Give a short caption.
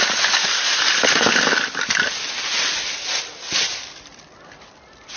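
PVC pipe fittings being rummaged through by hand.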